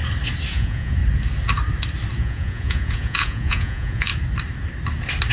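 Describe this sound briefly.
Scattered light clicks and taps as hands handle and turn the aluminium housing of a Porsche 996 Turbo rear-spoiler lift unit.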